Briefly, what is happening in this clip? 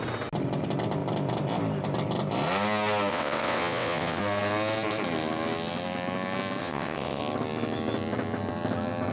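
Drag-racing motorcycle engines at full throttle. One bike launches and accelerates away.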